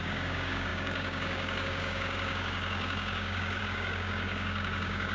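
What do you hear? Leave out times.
Compact excavator's diesel engine running at a steady speed.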